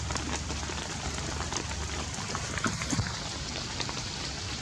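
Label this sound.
rain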